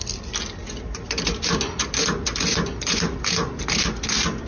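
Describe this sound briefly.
A plastic fin comb dragged again and again through the bent aluminium fins of an AC condenser coil to straighten the crushed fins.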